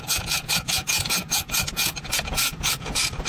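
Ratchet wrench clicking quickly, about seven or eight clicks a second, as it winds the screw of a valve-spring compressor up off a newly fitted valve spring and retainer on a Sea-Doo Rotax cylinder head.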